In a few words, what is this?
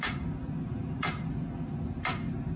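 guitar amplifier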